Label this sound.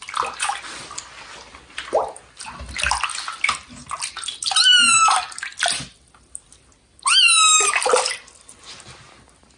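kitten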